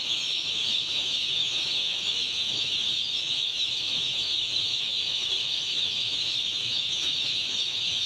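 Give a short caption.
Dense chorus of high-pitched peeping from a large flock of day-old chicks, many voices overlapping into one unbroken, even sound.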